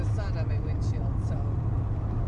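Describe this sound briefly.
Steady low drone of a van's engine and tyres heard from inside the cabin while driving, with scattered light clicks and rattles.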